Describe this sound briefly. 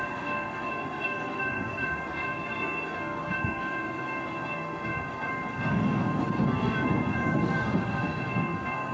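Union Pacific freight train of autorack cars rolling away on the rails: a steady low rumble of wheels with louder surges of clatter a few times, under a steady high-pitched tone that holds the whole time.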